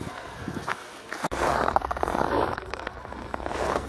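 Footsteps crunching on packed snow, with rustling and a low rumble close to the microphone that start abruptly about one and a half seconds in.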